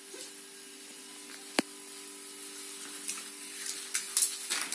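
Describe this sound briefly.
A puppy with paralysed hind legs drags himself across a wooden parquet floor on his front paws.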